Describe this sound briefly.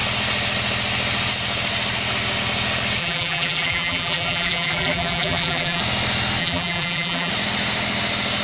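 Vertical band saw running steadily while it rips wooden boards into long strips, a constant machine hum under the noise of the blade cutting.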